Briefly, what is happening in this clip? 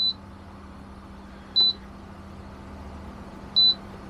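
Four short, high beeps from the Frezzer Pro 25L compressor cool box's touch control panel as its buttons are pressed to set the target temperature to 5 °C. Under them, the cooler's compressor hums faintly and steadily.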